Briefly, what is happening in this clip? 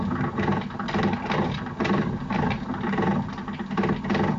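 Wilesco toy steam engine running.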